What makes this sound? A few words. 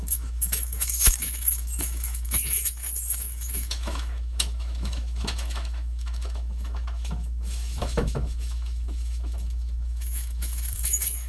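jingling metal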